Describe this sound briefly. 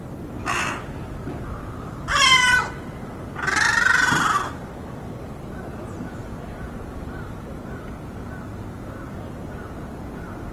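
Juvenile jungle crow calling.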